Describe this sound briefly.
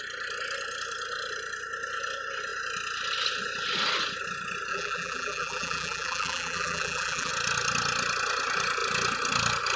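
Diesel farm tractor running steadily under load as it drives a rotavator on cage wheels through a waterlogged field, churning green-manure dhaincha into the mud.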